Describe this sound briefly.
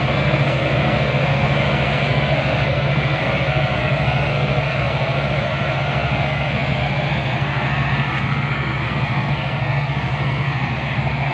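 Combine harvester running steadily while harvesting rice: a continuous engine drone mixed with the churning of its cutting and threshing machinery.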